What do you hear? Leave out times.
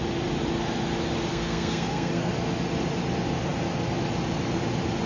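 A New York City subway M train standing at the platform with its doors open. Its air-conditioning and onboard equipment give a steady hum, with a few low steady tones.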